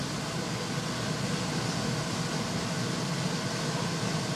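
Smelting furnace running with a steady rushing roar and a low hum underneath, as gold is heated in a crucible.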